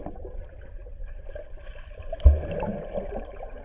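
Muffled underwater sound in a swimming pool: bubbling and water churned by swimmers, with a low thump about two and a half seconds in.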